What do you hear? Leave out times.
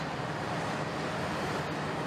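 Several Kobelco crawler excavators working a pile of concrete demolition rubble. Their diesel engines run steadily under load, with hydraulic whine that rises and falls now and then, over a continuous scraping and clattering of broken concrete.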